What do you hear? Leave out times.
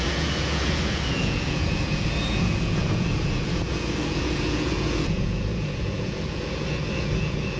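Vehicle engine running steadily, a steady high-pitched whine over a low hum.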